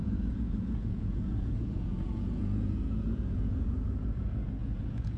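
Sport motorcycle engine running steadily at low revs close by, a continuous low-pitched sound with no revving up or down.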